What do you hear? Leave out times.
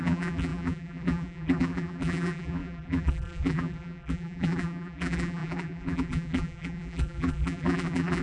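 Aerial fireworks display.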